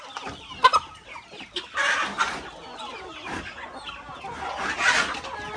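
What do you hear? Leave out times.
Chickens clucking and calling around a coop.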